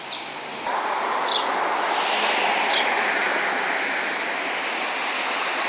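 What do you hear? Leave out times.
A vehicle passes along the street.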